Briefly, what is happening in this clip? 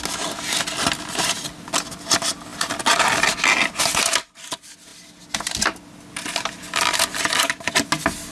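Clear plastic blister pack and cardboard backing of a soldering iron being opened and handled by hand: an irregular run of crinkles, crackles and sharp clicks.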